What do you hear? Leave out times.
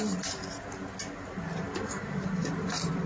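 Light clicks and taps of tableware: a spoon against plates and a drinking glass being handled during a meal.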